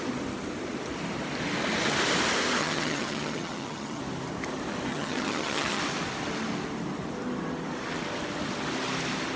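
Small waves washing up on a sandy beach, the surf swelling and falling back in slow surges about every three to four seconds, with wind rumbling on the microphone.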